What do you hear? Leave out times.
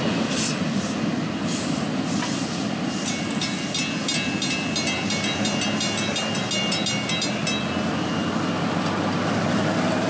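Florida East Coast Railway intermodal freight train passing close by: loud clickety-clack of well-car wheels over the rail joints, with some wheel squeal.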